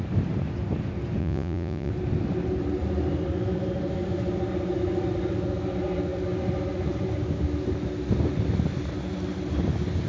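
Car ferry's engines and propellers running astern as it backs into its berth, churning the water, with wind buffeting the microphone. A steady engine drone comes up about two and a half seconds in and fades near the end, with a couple of knocks late on.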